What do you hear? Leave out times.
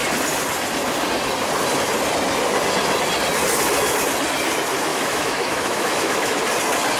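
Freight train of refrigerated boxcars rolling steadily past on the adjacent track, its steel wheels running on the rails.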